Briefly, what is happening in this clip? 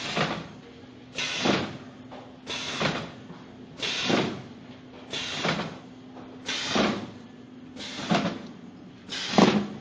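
Cinnamon roll make-up line running.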